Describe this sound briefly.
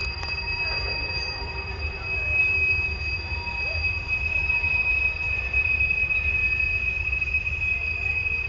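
Wheel squeal from a passing freight train of empty hopper cars: one steady high-pitched squeal over a low rumble of the rolling cars.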